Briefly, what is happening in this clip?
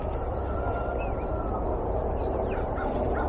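Crows cawing, a short run of calls, with small birds chirping, over a steady low background noise.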